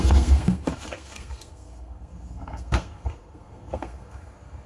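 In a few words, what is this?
knocks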